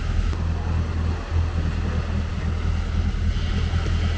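Boat engine running steadily under way at trolling speed, a low drone, with the wake churning behind the stern and wind on the microphone.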